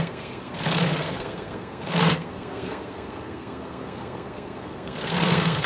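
Industrial sewing machine stitching black vinyl in four short bursts with pauses between them. The slow stop-start sewing eases the seam around the curve of a round table cover.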